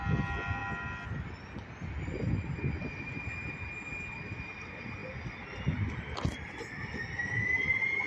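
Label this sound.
light-rail train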